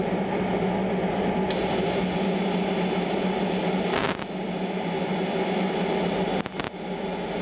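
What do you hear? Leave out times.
Longevity TIG welder running with its torch trigger held, a steady hum and rush of noise, as argon shielding gas flows through the flowmeter.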